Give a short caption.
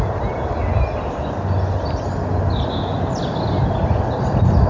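Birds chirping in short scattered calls over a low, uneven rumble.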